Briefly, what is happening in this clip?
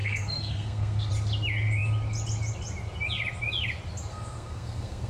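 Birds chirping and calling outdoors: many short high calls scattered throughout.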